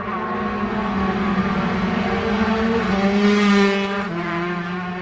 british superbikes 2002 ... 125 free practice ... mallory park ... one point stereo mic to mini disk ... date correct ... time not ...